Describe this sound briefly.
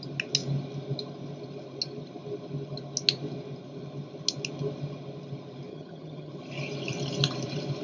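Raw minced-meat kebab patties shallow-frying in oil in a pan: a steady sizzle with scattered small pops.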